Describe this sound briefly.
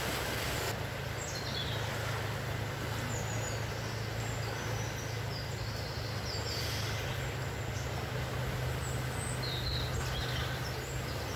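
Steady rushing of a river in flood, swollen after heavy rain.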